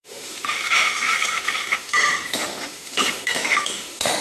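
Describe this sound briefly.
Oil and food sizzling in a steel kadai, with a spoon stirring and clattering against the pan. The sound comes in several short clips that break off abruptly.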